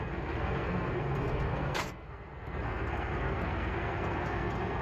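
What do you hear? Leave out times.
Universal U650 tractor's four-cylinder diesel engine running steadily while at work spraying herbicide.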